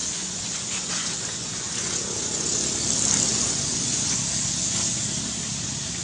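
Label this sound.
motor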